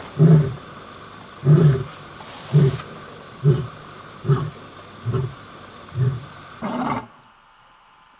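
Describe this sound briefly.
African lion roaring: a run of deep grunts that grow shorter and closer together.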